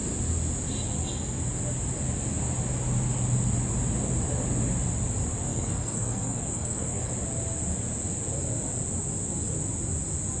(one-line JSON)
{"title": "Santa Isabel, Carepa, Antioquia, Colombia - Tilapias restaurant", "date": "2014-12-12 22:08:00", "description": "Night wild sounds in a restaurant outside Carepa\nZoom H2n XY", "latitude": "7.74", "longitude": "-76.66", "altitude": "33", "timezone": "America/Bogota"}